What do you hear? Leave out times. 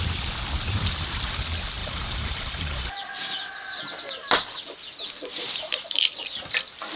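A steady outdoor hiss with a low rumble underneath.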